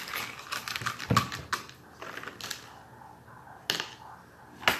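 Painting supplies being handled on a tabletop: rustling and light tapping for about three seconds, then two sharp clicks about a second apart near the end.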